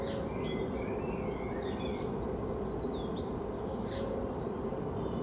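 Outdoor ambience: a steady low hum and hiss with small birds chirping faintly, a scatter of short rising and falling chirps through the first two thirds.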